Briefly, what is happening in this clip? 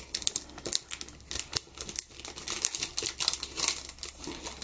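Plastic packaging crinkling and crackling in irregular bursts as it is handled.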